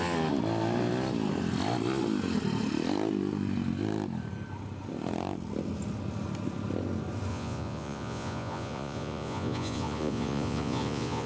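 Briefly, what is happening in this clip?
Motocross dirt bike engines revving and running, rising and falling in pitch with the throttle.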